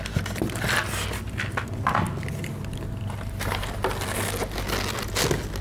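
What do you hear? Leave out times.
Scattered light clicks and plastic rustles from handling a die-cast robot action figure as its joints are set into a standing pose, over a steady low hum.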